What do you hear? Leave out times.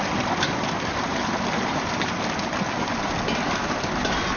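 A few short bird calls and sharp clicks.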